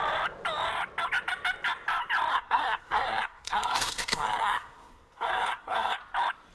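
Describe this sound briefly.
Small birds chirping repeatedly in the woods.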